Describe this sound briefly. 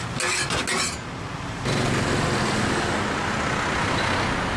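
Food being cooked in a hot metal pan: a metal spatula clatters and scrapes against the pan over sizzling.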